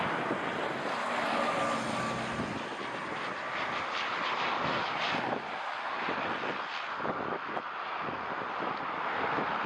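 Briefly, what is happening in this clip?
Aircraft engines running as a plane passes.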